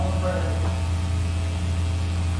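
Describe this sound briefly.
A low, steady hum runs throughout.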